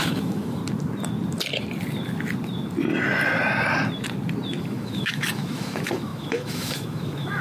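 Food being topped in a small metal bowl: a rustle of Korean seaweed flakes shaken in, a few sharp clicks of utensils or container, and a soft wet slide about two and a half seconds in as an onsen egg is laid on top. A steady low outdoor rumble and faint repeating chirps sit underneath.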